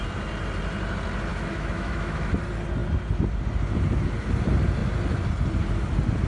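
Road traffic: a steady low rumble of vehicle engines, with a sharp knock a little under two and a half seconds in.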